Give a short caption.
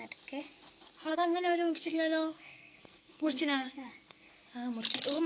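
Speech: a person talking in several short phrases, with brief pauses between them.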